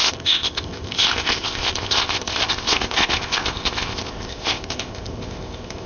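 Plastic-foil trading-card pack wrapper torn open and crinkled by hand: a dense run of crackling and ripping for about five seconds that thins out near the end.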